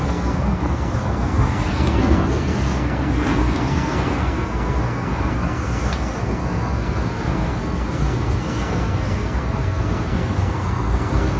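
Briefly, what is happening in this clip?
Hong Kong MTR M-Train electric multiple unit running along the line, heard from inside the passenger car: a steady, even running rumble.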